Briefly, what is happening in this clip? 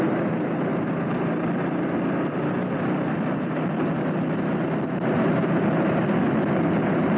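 Honda CB400SS air-cooled single-cylinder engine running as the motorcycle is ridden at steady speed, heard from the rider's position under a steady rush of wind and road noise.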